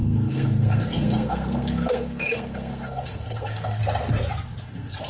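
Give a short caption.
Kitchen faucet running water into a stainless-steel sink during dishwashing, with scattered sharp clinks and knocks of dishes and pans being handled.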